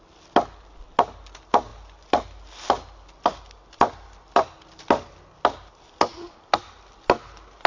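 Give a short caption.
Hatchet chopping into a fallen dead branch.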